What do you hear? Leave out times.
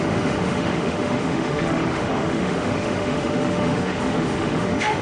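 Steady loud din of forge-shop machinery around a power-hammer forging block.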